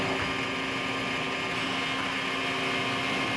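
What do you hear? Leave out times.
Miyano ANX-42SYY CNC multi-axis lathe machining a metal part: a steady mechanical hiss and whine of spindles, cutting tools and coolant spray.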